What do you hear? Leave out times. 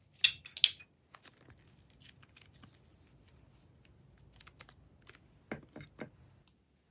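Hands handling small plastic containers and slime, making crisp plastic clicks and crackles in short clusters.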